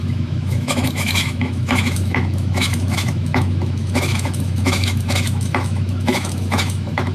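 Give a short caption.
Steel cleaver chopping fish on a wooden chopping board.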